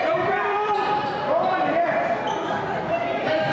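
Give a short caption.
Basketball bouncing on a hard gym floor during a live game, with players and spectators calling out, echoing in a large hall.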